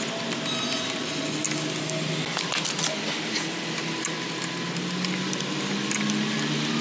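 Clicks and taps of an amplifier circuit board being set and handled on a speaker enclosure, with one sharp click about two and a half seconds in. Near the end a pen-style electric screwdriver runs briefly as it drives a board mounting screw. A low hum sits underneath throughout.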